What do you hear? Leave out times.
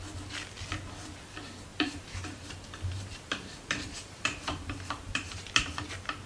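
Rubber-gloved hands wiping and scrubbing painted wooden bannister spindles with a damp cloth and a small brush: many short rubbing and scratching strokes, with water splashing as the cloth is wrung out in a plastic bowl.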